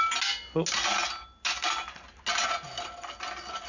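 Lumps of coke being stirred and scraped around inside a steel brake-drum forge: several clinking, scraping strokes with a metallic ring. The dying coke fire is being spread out to cool and go out.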